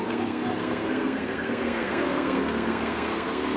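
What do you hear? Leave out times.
Go-kart engines running as karts lap the track, a steady engine drone that rises and falls as they pass, with people's voices in the background.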